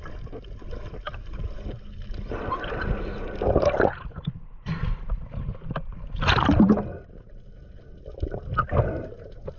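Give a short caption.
Underwater sound of a freediver moving along a reef: a continuous muffled rumble of water with small clicks and swells of bubbling and water rush.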